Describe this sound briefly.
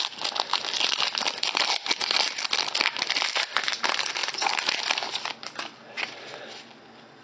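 Foil wrapper of a basketball trading-card pack being torn open and crumpled in the hands.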